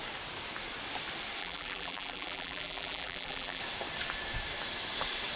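City street background noise: a steady hiss that grows a little louder, with faint footsteps on pavement about twice a second.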